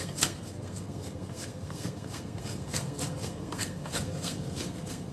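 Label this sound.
paintbrush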